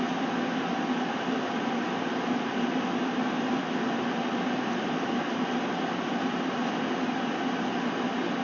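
Steady whooshing noise of a fan-type appliance running, with a low hum.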